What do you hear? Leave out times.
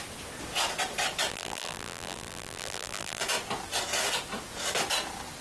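Hand-forged shrink pot grooving tool cutting the bottom groove into the inside wall of a green-wood shrink pot. Its blade scrapes and shaves the wood in short bursts of quick strokes, with brief pauses between them.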